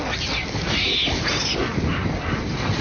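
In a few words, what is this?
monkey troop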